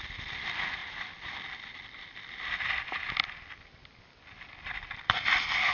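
Wind buffeting a small camera's microphone, rising and falling in gusts, with a sudden louder stretch about four and a half seconds in.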